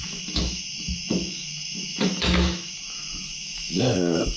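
Katydids singing in a steady high trill, with a few sharp knocks and clunks of handling, the loudest about halfway. A short grunt-like vocal sound comes near the end.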